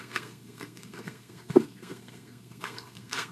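Foam pool noodle being slid over a PVC pipe: faint, scattered rubbing and rustling, with one sharper click about one and a half seconds in.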